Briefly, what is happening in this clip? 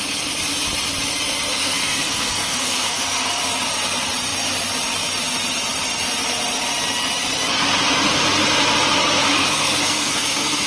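Band sawmill running steadily as its blade cuts lengthwise through a teak log, the machine's drone mixed with a bright hiss of the blade in the wood.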